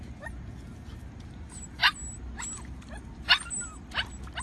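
Dog giving a few short, sharp barks, spaced out, the loudest about two seconds and three and a half seconds in.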